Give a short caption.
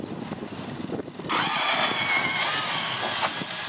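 Electric brushless-motored RC cars launching in a drag race.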